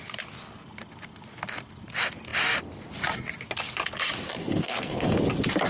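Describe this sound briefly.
Cordless drill/driver spinning in short runs to drive the screws of a license plate lamp housing.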